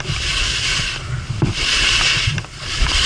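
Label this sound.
skis on snow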